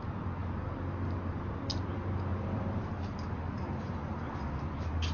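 Steady low hum and background noise, with a few light clicks of Lego pieces being handled; the sharpest click comes about two seconds in.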